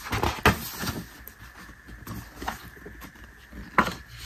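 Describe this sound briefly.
Pages of a thick photobook being turned and handled.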